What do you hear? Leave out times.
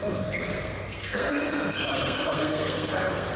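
Sports shoes squeaking on a badminton court floor in many short, high-pitched chirps, with a few sharp racket hits on the shuttlecock and players' voices.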